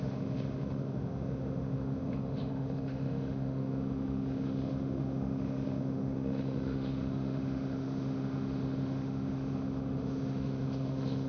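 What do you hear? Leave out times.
Steady low drone of running machinery, holding a few fixed pitches and never changing, with faint ticks here and there.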